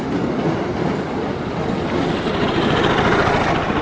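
A motor scooter passing along the street: its engine and road noise grow over about three seconds and begin to ease off near the end.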